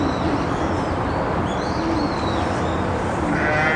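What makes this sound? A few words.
bleat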